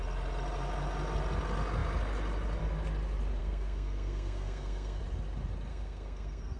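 A motor vehicle's engine rumble swells to its loudest about two seconds in and then fades, over a steady low rumble.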